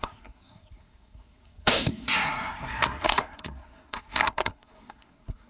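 A single rifle shot at a coyote about one and a half seconds in, its report trailing off over a second or so, with scattered smaller clicks and knocks around it.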